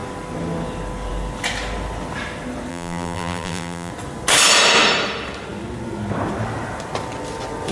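Break-barrel air rifle firing a single shot about four seconds in: a sharp crack that dies away over about a second.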